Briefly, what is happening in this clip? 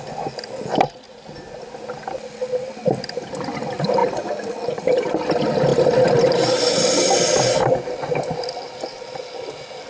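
Scuba diver breathing through a regulator underwater.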